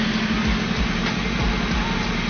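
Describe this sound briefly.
Flatbed tow truck's engine idling steadily while tow chains are handled on the bed.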